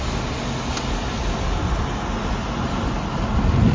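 Car engine and road noise heard from inside the cabin while driving: a steady low rumble that swells slightly near the end.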